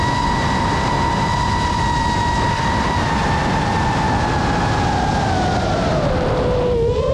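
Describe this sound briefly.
FPV quadcopter motors and propellers whining at a steady high pitch over a loud rush of air, heard from the drone's own onboard camera.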